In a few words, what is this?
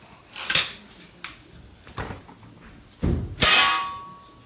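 air rifle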